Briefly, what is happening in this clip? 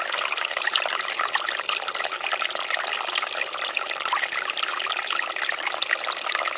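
Small forest creek flowing over rocks and pebbles, a steady, gentle trickling with no deep rush.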